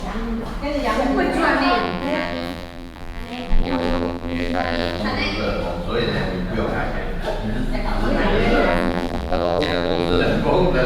舊百吉隧道, Daxi Dist. - into the old tunnel
Go into the old tunnel, Tourists, Traffic sound
Taoyuan City, Daxi District, 舊百吉隧道